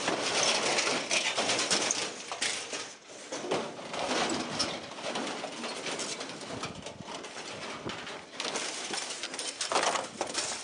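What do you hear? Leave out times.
Thin aluminium sheets of old caravan cladding being dragged off a trailer and dropped onto the ground, rattling, buckling and clattering in repeated bouts with short pauses between.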